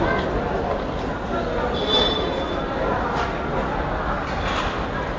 Waiting for the train in Napoli, central railways station
Naples, Italy, August 2010